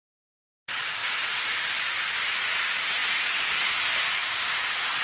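A loud, steady hissing noise with no pitch or rhythm, starting abruptly about half a second in after a moment of dead silence.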